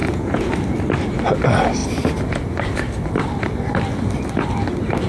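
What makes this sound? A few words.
footsteps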